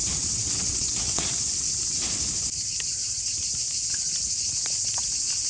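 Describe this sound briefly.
Steady high-pitched chorus of insects, with a few sharp single pops from the burning wood fire.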